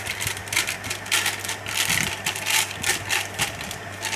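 Baking paper crinkling and crackling in a run of irregular rustles as it is pressed and folded into a rice cooker's metal inner pot, over a low steady hum.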